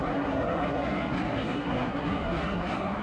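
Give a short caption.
A Great Western Railway Intercity Express Train moving away over the pointwork: a steady hum from the train that slowly fades.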